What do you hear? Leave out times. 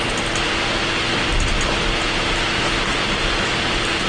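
Steady room tone.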